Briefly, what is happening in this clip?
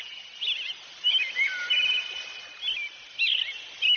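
Birds singing: quick, whistled chirping phrases with sharp pitch glides, coming in three spells over a faint steady hiss.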